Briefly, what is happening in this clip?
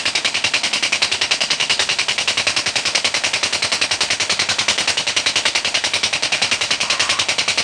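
Single-cylinder stationary diesel engine with a heavy flywheel running steadily, its exhaust a rapid, even chugging that never changes pace. It is belt-driving a tubewell water pump.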